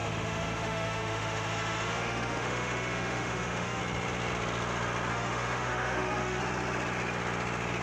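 A fishing boat's engine idling with a steady hum, over the rush of rough waves breaking around the hull.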